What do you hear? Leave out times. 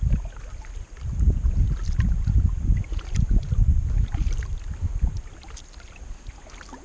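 Kayak being paddled, paddle strokes splashing in the water, with wind buffeting the microphone in gusts that swell and fade.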